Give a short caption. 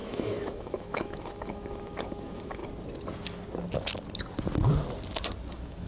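A person biting into and chewing a shawarma at close range: wet smacks and clicks of chewing, irregular throughout.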